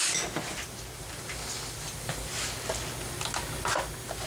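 Plastic radio casing being handled and folded down by hand: a short scraping rustle at the start, then scattered light clicks and knocks, the sharpest about four seconds in.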